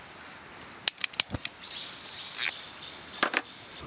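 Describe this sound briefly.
Aluminium Trangia storm-cooker parts and a frying pan clinking and knocking as the stove is set up over its alcohol burner.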